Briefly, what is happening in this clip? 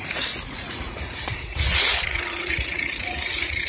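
Bicycle coasting on asphalt.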